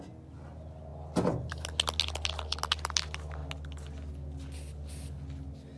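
Aerosol spray-paint can being shaken: a knock about a second in, then its mixing ball rattles in quick, irregular clicks for about two seconds. A steady low hum runs underneath.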